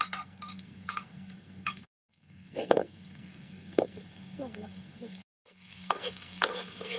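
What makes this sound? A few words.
frying food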